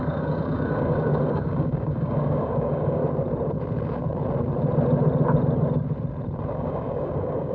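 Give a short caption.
Tank engines running as the tanks move across open ground: a steady low hum.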